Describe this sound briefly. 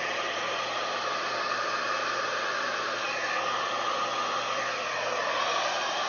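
Handheld hair dryer running steadily, its air blowing across a wet puddle of fluid acrylic paint to spread it into a bloom. The tone of the rush wavers up and down a little as the dryer is moved about.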